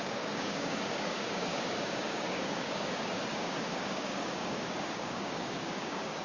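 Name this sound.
ocean waves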